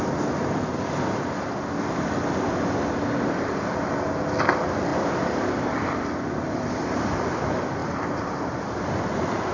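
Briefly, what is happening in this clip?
Outdoor waterside ambience of wind on the microphone and water, under a steady low engine drone.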